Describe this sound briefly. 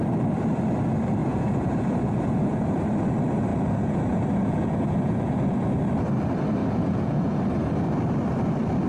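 Steady drone of an aircraft's engines heard from inside the cabin, a constant low hum with noise.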